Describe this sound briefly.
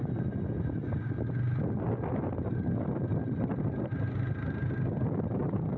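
Wind buffeting the microphone of a moving motorbike, with its engine running steadily underneath.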